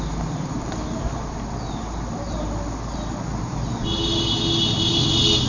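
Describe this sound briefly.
Crickets chirping, a steady run of short repeated chirps over a low background hum.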